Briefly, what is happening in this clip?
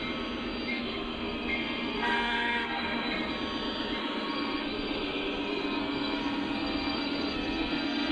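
Lionel Legacy SD40 O gauge model locomotive's sound system playing a steady diesel engine sound under way, over the clatter of the train rolling on the track.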